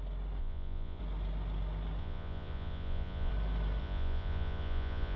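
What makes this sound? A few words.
truck engine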